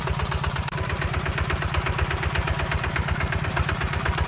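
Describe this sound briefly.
Single-cylinder diesel engine of a HINOTA HG Gold 155 DI walking tractor running steadily under load as its rotary tiller churns dry soil, with a rapid, even firing beat.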